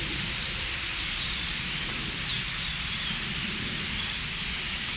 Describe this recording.
a huge amount of birds gathering in the trees in autuum, soundmap d: social ambiences/ listen to the people in & outdoor topographic field recordings